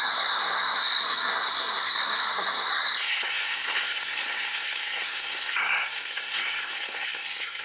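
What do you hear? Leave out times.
Pieces of boiled chicken deep-frying in hot oil in a wok.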